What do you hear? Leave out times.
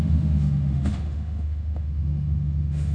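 Ram 1500 pickup's engine running at low revs as the truck crawls along an off-road trail, a steady low rumble that swells a few times as throttle is added.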